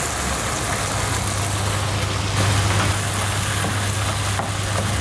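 Lamb ragout in tomato sauce sizzling and simmering in a frying pan, over a steady low hum. A wooden spoon stirs the pan near the end, with a few faint scrapes.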